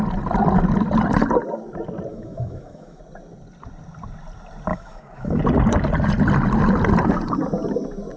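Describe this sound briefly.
Scuba diver breathing underwater through an open-circuit regulator.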